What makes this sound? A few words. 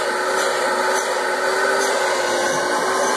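vacuum motor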